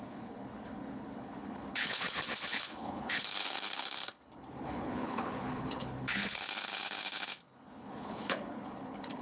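Electric welder welding a steel patch disc into a hole in a car's body panel, in four crackling bursts of about a second each with short pauses between; the first burst comes as a quick run of separate cracks.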